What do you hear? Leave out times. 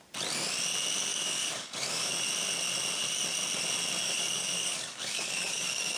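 Small red electric food processor pureeing tomatoes and green chillies.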